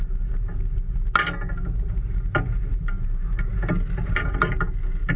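Small fishing boat at sea: a low, steady rumble of wind and water against the hull, with a few sharp knocks and clatters from gear being handled in the cockpit.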